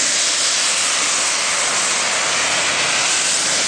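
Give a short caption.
Loud, steady hiss of escaping steam from a rebuilt Bulleid West Country class steam locomotive departing, with the sound sweeping slightly as the engine, tender and coaches move past.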